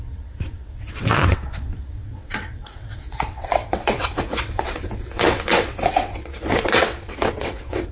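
Thin clear plastic deli tub and its lid being handled and pressed at the rim by hand, giving crinkling and irregular sharp plastic clicks as the lid is worked onto the tub without snapping shut. The loudest clicks come about five and a half and six and a half seconds in.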